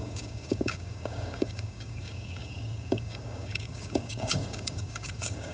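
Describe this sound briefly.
Small plastic clicks and taps as a wiring connector is handled and pushed onto a new brake lamp switch under a 2006 Dodge Durango's dash.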